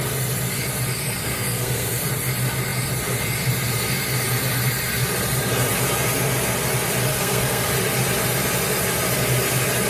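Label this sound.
welding torch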